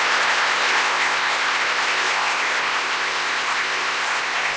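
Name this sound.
applause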